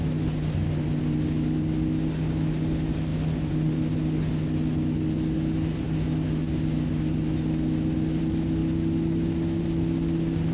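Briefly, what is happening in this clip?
Motorcycle engine running steadily at highway cruising speed, with wind and road noise; its note steps slightly up or down a few times.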